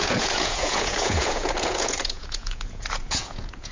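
Brown kraft paper rustling and crinkling as it is rolled around a hide of leather. After about two seconds the rustle thins out to a few light handling clicks.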